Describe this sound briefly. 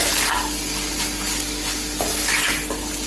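A spatula stirring and scraping through cooked rice in a kadai, with scattered clicks and taps against the pan as the rice is mixed into the capsicum and chickpea masala.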